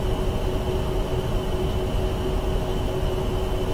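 Steady background hum with a few constant pitches over a low rumble, unchanging throughout: room noise.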